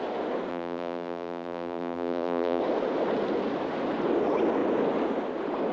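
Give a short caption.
Pack ice crushing and grinding against the steel hull of an Arktika-class nuclear icebreaker as it rams through: a continuous rough rumble that swells and eases several times.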